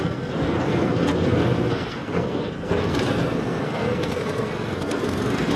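Small outboard motor on a narrow river boat running steadily under way, a dense low rumble.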